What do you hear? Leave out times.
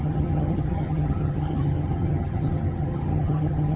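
Truck engine and tyre road noise heard inside the cab while cruising on a highway: a steady, unchanging low drone.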